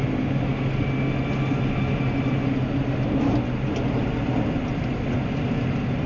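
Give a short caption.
New Holland tractor engine running steadily under load while pushing a snow plow.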